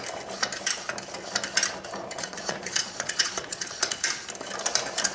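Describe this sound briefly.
Air-pump plunger on a Coleman camp-stove fuel tank being worked in and out by hand: irregular metallic clicks and scraping.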